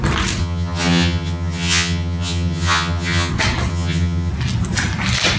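Footsteps on a concrete walkway scattered with dry leaves, about two steps a second, over a steady low rumble.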